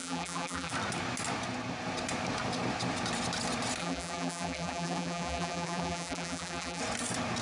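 Wire whisk beating egg into milk in a stainless steel bowl: irregular metallic clicks and scraping of the whisk wires against the bowl.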